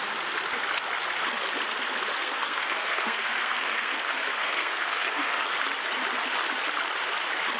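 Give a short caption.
Steady rushing of running water, like a stream.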